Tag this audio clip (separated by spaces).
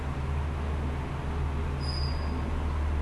Cargo Lift Ambience Elevator